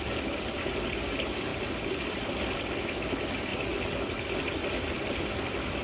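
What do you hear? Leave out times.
Artificial rock waterfall fountain trickling and splashing steadily.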